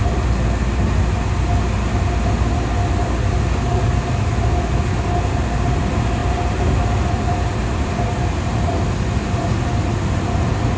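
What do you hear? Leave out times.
Interior running noise of a Taiwan Railways EMU3000 electric multiple unit under way: a steady low rumble from the running gear, with a steady hum riding over it.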